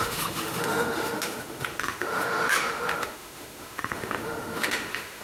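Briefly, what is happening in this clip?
Hand tin snips trimming a sheet-steel patch panel: a long series of short snipping clicks with pauses between runs.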